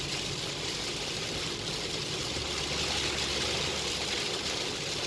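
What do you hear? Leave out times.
Heavy rain hitting a moving car and tyres on a soaked road, a steady dense hiss heard from inside the cabin, with a low engine and road rumble underneath.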